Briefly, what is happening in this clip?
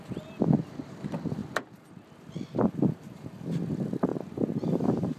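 BMW 325 straight-six engine fitted with an LPG autogas conversion, idling steadily.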